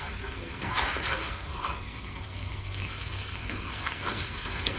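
A metal spoon stirring sugared strawberries in a small stainless steel saucepan, with two sharper scrapes against the pan, one right at the start and one about a second in. Under it, a faint sizzle from the fruit and sugar cooking down toward caramelising.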